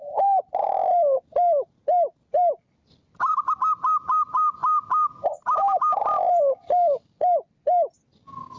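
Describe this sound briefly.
Zebra doves and spotted doves cooing in a lure recording: loud, repeated phrases, each a quick run of short notes, some higher and some falling lower, with short pauses between phrases.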